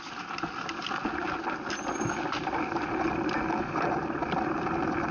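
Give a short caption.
Mountain-bike ride noise picked up by a bike-mounted action camera: steady wind rush and knobby-tyre rumble on a dirt trail, with frequent small rattles and knocks from rough ground.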